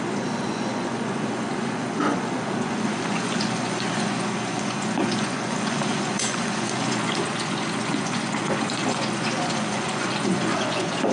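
Battered food deep-frying in a tray of hot oil, a steady sizzle and bubble. A few sharp clicks cut through it, the loudest about six seconds in.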